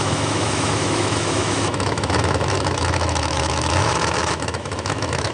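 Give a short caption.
A pickup's 440-cubic-inch small-block V8 running steadily under load while pulling a weighted sled.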